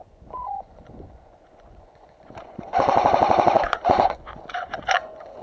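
Airsoft gun firing a rapid full-auto burst of about a second, followed by a short burst and two single shots.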